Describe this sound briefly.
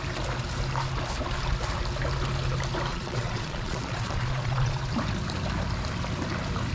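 Steady trickle and splash of water running into a swimming pool.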